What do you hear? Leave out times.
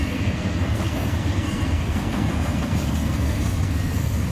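Cars of a BNSF intermodal freight train (double-stack container cars and trailers on flatcars) rolling past at close range: a steady, loud rumble of steel wheels on the rails.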